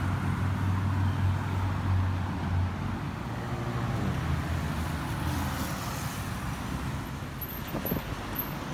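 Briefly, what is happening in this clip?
City road traffic: a steady noise of passing cars and buses.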